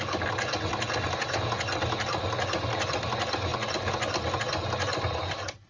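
Domestic sewing machine stitching steadily at an even speed through the layered end of a bag strap, with rapid regular needle strokes; it stops abruptly near the end.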